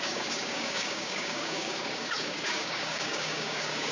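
Newborn macaque giving short, high squeaking cries, about five over the few seconds; the loudest, a little past halfway, falls sharply in pitch.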